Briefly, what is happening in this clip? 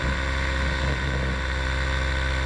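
Paramotor engine and propeller running steadily in flight.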